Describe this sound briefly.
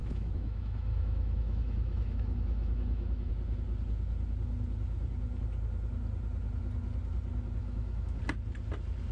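Amel Super Maramu sailboat's inboard diesel engine running steadily under way, a constant low rumble with a steady hum. A few sharp clicks or knocks come now and then over it.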